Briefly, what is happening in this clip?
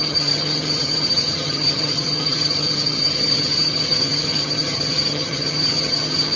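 4-axis CNC milling machine cutting a pattern into a metal roller with a small end mill under flood coolant: steady machining noise with a high whine held at one pitch.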